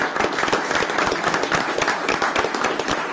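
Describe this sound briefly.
Room full of people applauding.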